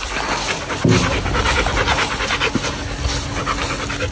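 Dog panting rapidly and steadily, with one short thump about a second in.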